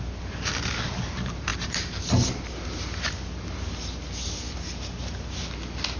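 Handling noise from a Milwaukee M18 Fuel Quick Lok articulating hedge trimmer attachment being turned over in the hands: light rustling, a sharp click about one and a half seconds in and a knock just after, as the articulating head and its coupler are moved.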